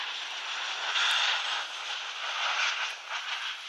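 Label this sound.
jet airliner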